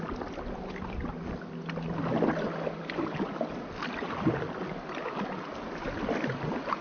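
Packraft paddle strokes: the blades dipping and splashing in the river and water dripping off them, in an irregular run of small splashes.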